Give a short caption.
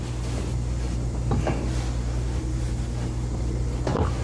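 Hands smoothing and pressing a suit jacket's fabric flat on a cutting table: a few brief soft rubs and taps over a steady low hum.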